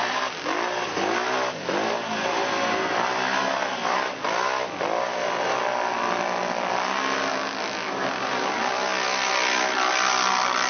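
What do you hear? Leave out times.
Racing ATV engines revving hard under load as the quads plough through deep mud, the pitch swinging up and down in repeated surges.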